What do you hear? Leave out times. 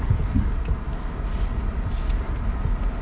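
Inside the cab of a Rivian R1T electric pickup crawling over a rough dirt trail: a steady low rumble of tyres and suspension, with a few short knocks, and no engine note.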